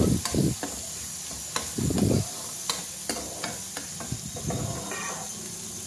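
Chopped onion and tomato sizzling in hot ghee in a metal karahi while a steel spoon stirs and scrapes them, the spoon clicking against the pan. Louder stirring strokes come near the start and about two seconds in.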